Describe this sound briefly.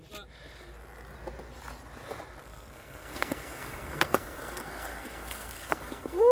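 Skateboard wheels rolling on concrete.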